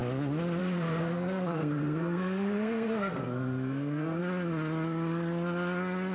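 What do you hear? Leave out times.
Rally car engine at full throttle, revs climbing and dropping repeatedly through gear changes and lifts.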